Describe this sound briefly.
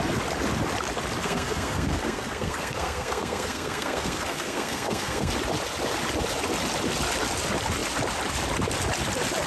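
Shallow seawater splashing and sloshing as a person and two dogs wade through it, an uneven run of small splashes.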